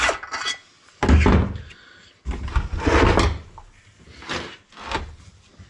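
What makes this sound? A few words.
cordless drill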